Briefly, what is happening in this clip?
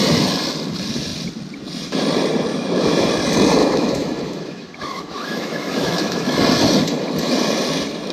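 Brushless 1/8-scale RC buggy (Arrma Typhon on 6S with a Hobbywing Max8 and 2250 kV motor) being driven on gravel and grass. Its tyre and motor noise swells and fades several times as it runs near and away.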